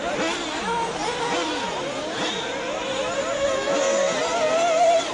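Several nitro RC buggies' small two-stroke glow engines racing together, their overlapping whines constantly rising and falling as the cars accelerate and back off around the track. It is loudest about four and a half seconds in.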